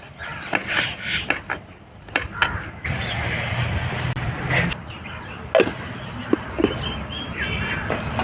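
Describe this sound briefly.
Kitchen knife chopping fresh coriander and green chillies on a wooden cutting board: the blade knocks on the board, sharp and irregular, some in quick runs.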